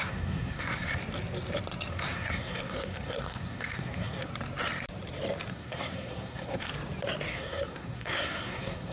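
Wooden spatula stirring and scraping fried slices around a steel wok, in a string of irregular scrapes and clicks.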